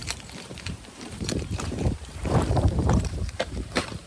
Soundscapes > Urban
Walking to car and driving ambience
A simple stereo recording of walking to my car and driving away. Recorded on iPhone SE (3rd Gen).